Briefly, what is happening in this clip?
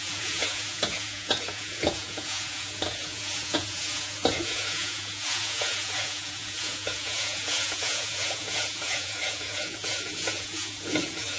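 Rice vermicelli sizzling in a hot steel wok while a metal spatula scrapes and clacks against the wok at irregular intervals as the noodles are stir-fried.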